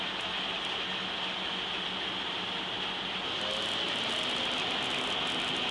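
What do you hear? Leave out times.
John Deere combine harvester running.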